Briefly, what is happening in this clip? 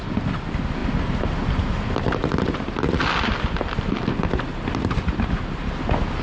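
Aerial fireworks going off.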